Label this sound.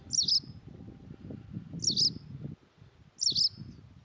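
wagtail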